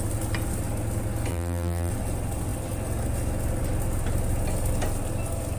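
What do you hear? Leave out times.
Milk-based fish curry simmering in a steel wok, a steady bubbling sizzle under a constant low hum. A few light clicks of chopsticks against the pan.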